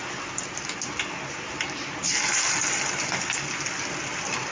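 Cabbage-chicken vada patties shallow-frying in hot oil in a steel pan, a faint steady sizzle with scattered small crackles. A little over two seconds in the sizzle swells briefly as another patty of batter goes into the oil.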